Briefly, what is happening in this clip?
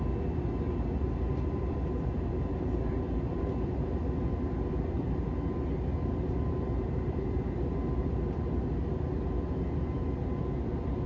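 Steady in-flight cabin noise of an Airbus A321neo: an even, deep rumble of jet engines and airflow with a thin steady tone above it.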